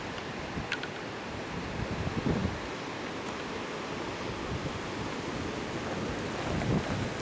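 Steady rush of wind on the camcorder microphone mixed with ocean surf breaking on the rocks below, with low gusty buffets about two and a half seconds in and again near the end.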